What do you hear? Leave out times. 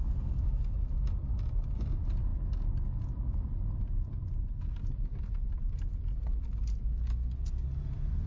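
Steady low rumble of a car driving slowly on an unpaved dirt road, heard from inside the cabin, with frequent small clicks and rattles from the tyres on the rough surface.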